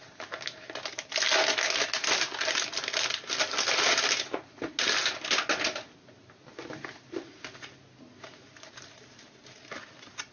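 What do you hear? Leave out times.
A plastic bag crinkling as it is handled and torn open.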